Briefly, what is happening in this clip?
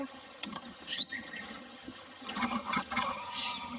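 Grey bushchat singing.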